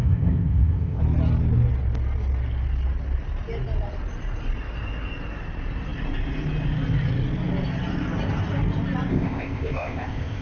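Outdoor street-market ambience: scattered crowd chatter over the low rumble of a vehicle engine, which is loudest in the first few seconds, fades, and swells again near the end.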